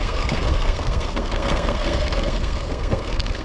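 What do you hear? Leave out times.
Wind rumbling on the microphone, with tyre and road noise, while riding a gravel bike.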